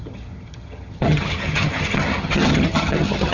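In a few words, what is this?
phone keypad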